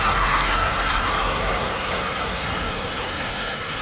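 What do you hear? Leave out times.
City bus driving past close by.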